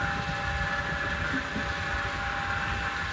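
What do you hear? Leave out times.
HO-scale model trains running on the layout: a steady hum of wheels rolling on track and small motors, with a thin steady whining tone over it.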